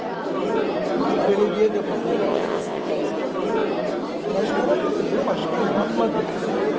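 Many people talking at once around tables: a steady hubbub of overlapping group conversations in which no single voice stands out.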